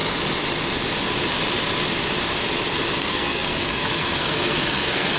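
Noodles and vegetables sizzling steadily in a hot wok as soy sauce is poured in.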